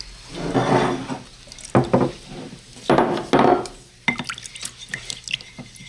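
Liquid being poured and splashed into a glass bowl in a few short pours, then a wooden spoon stirring the mixture and tapping against the glass.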